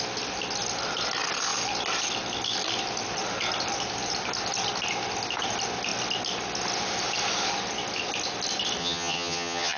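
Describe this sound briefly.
Water trickling and dripping into a fish tank, a steady splashy hiss full of small drips.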